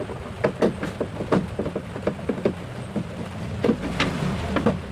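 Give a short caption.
Irregular sharp clicks and knocks of a screwdriver and hands working screws out of the plastic back cover of an old CRT television. Light rain sounds steadily in the background.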